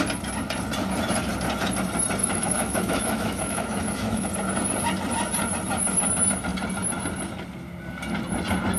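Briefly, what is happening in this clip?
John Deere 85D midi excavator's diesel engine running steadily under hydraulic load as the machine swings and works its boom and arm, with a steady high tone over the engine hum.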